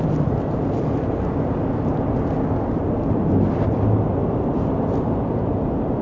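Road traffic at a busy intersection: cars driving past over a steady low engine rumble.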